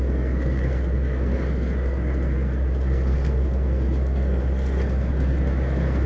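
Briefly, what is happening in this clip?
Vehicle interior noise while driving on a highway: a steady low engine drone with tyre and road noise.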